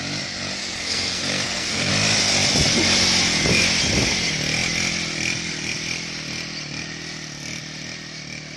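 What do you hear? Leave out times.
Engine of a 90cc Mongoose ATV revving as the quad is ridden by in a wheelie.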